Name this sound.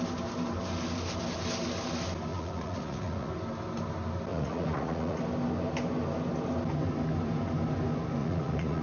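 machine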